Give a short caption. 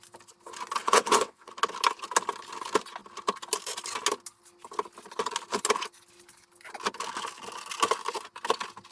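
Plastic outer casing of a portable air conditioner being handled and clipped back onto its frame: irregular clusters of clicks, knocks and light rattles, with a few short quiet gaps.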